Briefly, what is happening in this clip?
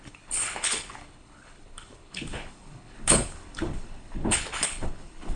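Cooked snails in coconut-milk sauce being sucked out of their shells: short, sharp wet slurps at irregular intervals.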